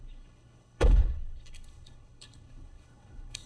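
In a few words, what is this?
feeler gauge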